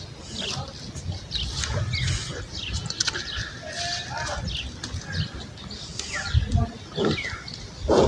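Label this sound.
bird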